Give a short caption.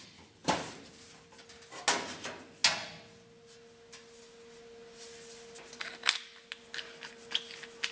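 A few knocks and clicks.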